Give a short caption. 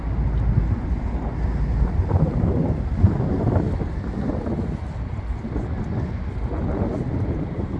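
Wind buffeting the microphone: an uneven, low rumbling noise.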